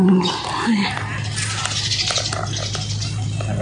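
A short pitched vocal sound at the start, then a steady low hum that sets in about a second in.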